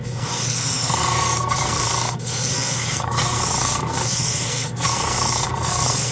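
Gravity-feed airbrush spraying thinned metallic paint at low pressure. It gives a steady hiss that breaks off briefly about every second as the trigger is worked, over a steady low hum.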